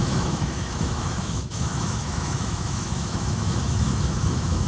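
Bonfire burning with a steady hissing rush over a low rumble, briefly cutting out about one and a half seconds in.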